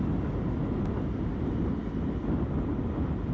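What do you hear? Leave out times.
Car driving through city traffic: a steady low engine and road drone.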